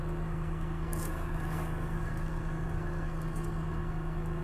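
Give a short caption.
Cat RM400 reclaimer/stabilizer's diesel engine running steadily at working speed with the rotor engaged, heard from inside the cab as an even drone. The rotor display reads 108 rpm, the first rotor speed, which goes with about 1600 engine RPM.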